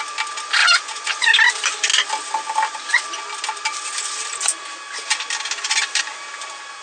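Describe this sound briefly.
A plastic bridge dent lifter being worked on a pull tab glued to a car door panel.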